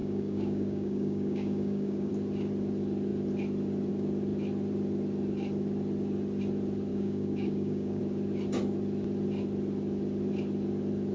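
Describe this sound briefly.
Steady low hum of running aquarium equipment.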